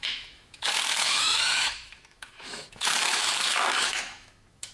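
Hand-held cordless power tool buzzing out valve cover bolts, running in two bursts of about a second each.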